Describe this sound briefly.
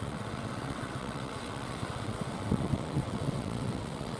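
Fishing boat's engine running as the boat heads out through the surf, with waves breaking and wind gusting on the microphone.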